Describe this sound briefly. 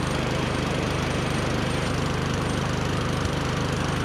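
Toro Recycler push mower's small gas engine starting after a few faint knocks.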